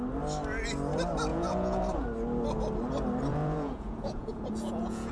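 Twin-turbo straight-six of a stage 3 tuned BMW M2 Competition, fitted with upgraded TTE turbos and making about 710 bhp, pulling hard at full throttle in fourth gear, heard from inside the cabin. The occupants laugh and exclaim over it.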